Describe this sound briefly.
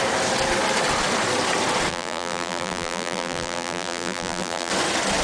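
Steady rush of running water from a pump-fed water feature in a model nativity scene, with faint hums coming and going underneath.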